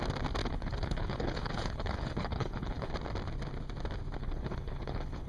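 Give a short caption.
Helicopter engine and rotor droning steadily, heard from inside the cabin in flight.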